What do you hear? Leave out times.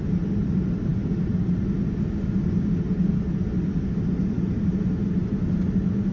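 Steady low rumble of a Boeing 787-9's engines and rushing airflow, heard inside the passenger cabin in flight.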